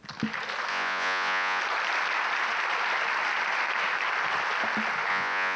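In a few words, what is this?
audience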